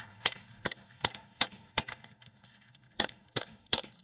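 Sharp metal knocks on the steel laminations of a microwave transformer core as it is worked apart: five in a quick, even run, a pause, then three more near the end.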